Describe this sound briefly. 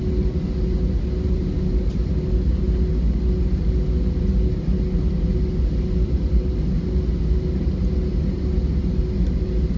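Airbus A321's IAE V2500 turbofan engines at low taxi thrust, heard inside the cabin over the wing: a steady low rumble with a constant hum that neither rises nor falls.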